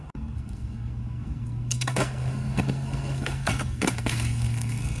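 Skateboard on concrete: a steady low hum of rolling, then a cluster of sharp clacks between about two and four seconds in as the board smacks the ground in a bailed trick.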